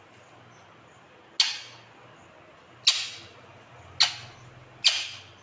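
Indian ringneck parakeet giving four short, sharp squawks, each starting suddenly and fading quickly, spaced about a second or a second and a half apart.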